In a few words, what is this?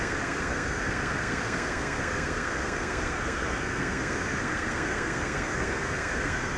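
waterfall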